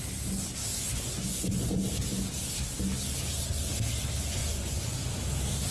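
Chalkboard duster rubbing across a chalkboard, wiping off chalk writing, with a few light knocks about one and a half and three and a half seconds in.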